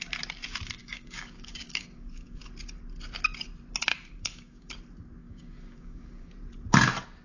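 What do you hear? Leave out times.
An oyster shucker prying the top shells off oysters already steamed open in the oven: shell clicking and scraping against shell and metal, with a few louder knocks.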